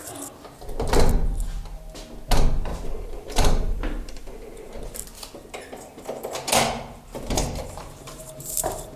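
A door being pushed and pulled by its lever handle against its lock: a series of thuds and rattles, the loudest about a second, two and a half, three and a half and seven seconds in. The door is locked and won't open.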